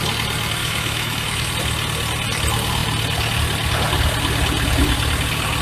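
JCB backhoe loader's diesel engine running steadily with a low hum.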